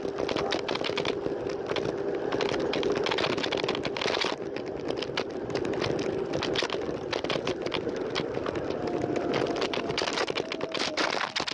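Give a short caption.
Lime rental electric scooter rattling and clattering continuously while being ridden.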